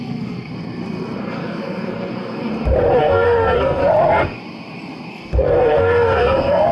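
Recorded dinosaur roars: a low rumble swells for about three seconds, then three long, loud, wavering roars follow one after another.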